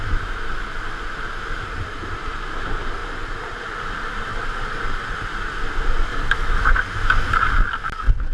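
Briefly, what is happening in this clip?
Rushing whitewater around a kayak, heard from a GoPro mounted on the boat, with irregular low thumps and splashes as the hull drops through the rapids.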